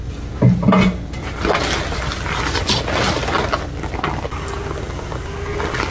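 Rustling and knocks as a fabric-covered shiatsu neck and shoulder massager is handled, the loudest a pair of thumps about half a second in. A faint steady hum from the massager's motor starts about four and a half seconds in.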